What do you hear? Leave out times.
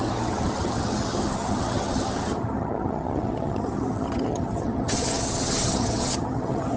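Gravity-feed automotive paint spray gun spraying a coat of paint onto a car fender.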